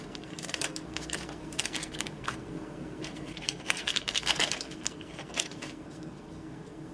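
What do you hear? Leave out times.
Clear plastic accessory bags being handled.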